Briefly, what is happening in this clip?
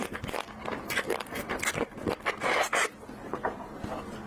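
Close-miked eating of raw soy-marinated crab: wet sucking and slurping of the meat from the shell, with clicks and crackles of the shell.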